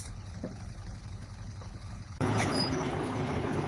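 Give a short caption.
Heavy diesel engine of earthmoving machinery running steadily.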